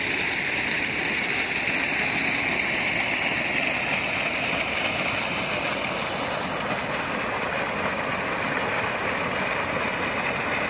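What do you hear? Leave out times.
Sand-and-water slurry gushing steadily from a 168 mm dredge discharge pipe and splashing into a muddy pool of pumped fill.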